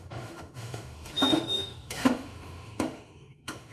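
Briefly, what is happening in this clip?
Spatula scraping and knocking against a steel kadhai as thick gram-flour pithla is stirred and mashed, in short irregular strokes.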